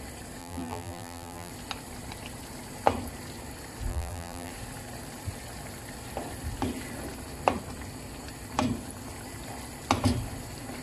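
Pork hocks being stirred in a simmering sauce in a non-stick pan: a utensil knocks and scrapes against the pan about ten times at uneven intervals, over a steady bubbling sizzle.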